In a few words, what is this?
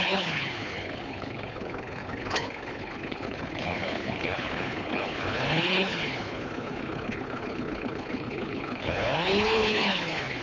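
chainsaw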